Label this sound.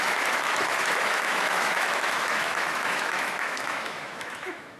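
crowd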